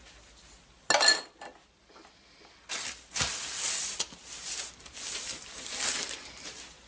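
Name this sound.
plastic bag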